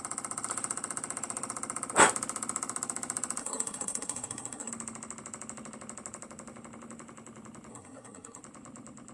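Small homemade Stirling engine with a Pyrex test-tube hot end and brass cylinder running, its flywheel and linkage giving a fast, even ticking that grows gradually fainter. A single sharp click about two seconds in.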